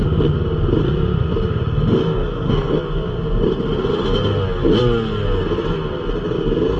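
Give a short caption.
Yamaha YZ250 two-stroke motocross bike's engine running at idle with occasional revs, while other motocross bikes rev up and down around the track.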